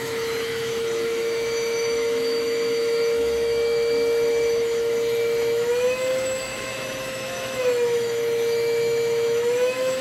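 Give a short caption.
Handheld cordless twin-cup mite-remover vacuum switched on.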